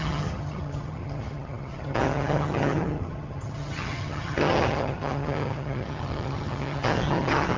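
Dishwashing at a stainless-steel sink: three bursts of knocking and clatter as plastic buckets are handled in the sink, over a steady low hum.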